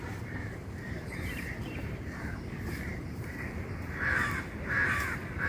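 Birds calling with short harsh repeated calls, fainter at first, then a run of about three louder calls in the last two seconds, over a steady low background rumble.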